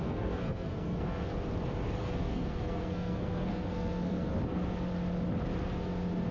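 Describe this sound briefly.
Motorboat engine throttling up.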